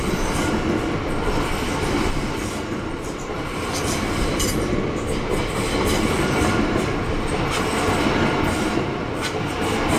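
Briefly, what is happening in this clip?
A High Capacity Metro Train, an electric suburban train, passing close by. A steady high whine comes first.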